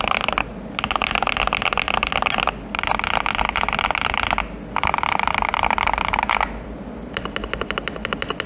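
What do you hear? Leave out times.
Typing test on a mechanical keyboard with Akko CS Silver linear switches lubed with Krytox 205G, in a FEKER IK75 with a polycarbonate plate, tape mod and thick gaskets. Keys are typed in quick bursts with short pauses.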